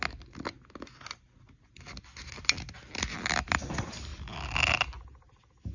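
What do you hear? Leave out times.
Metal bottom cap being twisted back onto an Oral-B iO electric toothbrush handle by hand: irregular small clicks and short scrapes.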